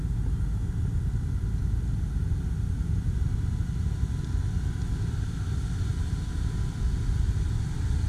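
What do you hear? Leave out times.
Jeep Wrangler JL Rubicon driving on the trail: a steady low engine and drivetrain rumble.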